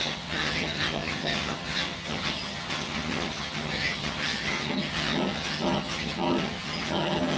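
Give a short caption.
A litter of newborn piglets squealing and grunting in short, irregular bursts.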